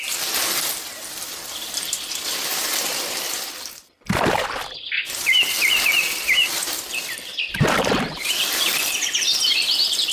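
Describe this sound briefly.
Water pouring steadily from a small watering can, with birds chirping throughout and four brief louder bursts.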